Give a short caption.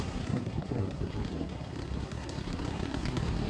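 Allis-Chalmers WD45 tractor engine running steadily, with small rises and falls in level as the tractor is driven.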